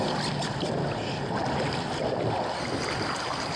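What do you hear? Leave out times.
Choppy water slapping and splashing against a sit-on-top kayak's hull as it drifts with the fish, with wind on the microphone.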